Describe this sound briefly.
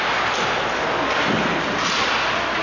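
Ice hockey play: skates scraping the ice, with scattered sharp clacks and knocks of sticks and puck over a steady wash of rink noise.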